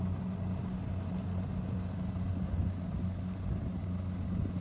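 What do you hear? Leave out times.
Rice combine harvester's diesel engine running steadily as it cuts and threshes rice, with a deep, even hum.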